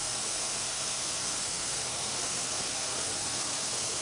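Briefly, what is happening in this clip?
Milling machine rough-machining a metal mould plate: a loud, steady hiss of spindle and cutting noise with a low hum underneath that shifts in pitch now and then.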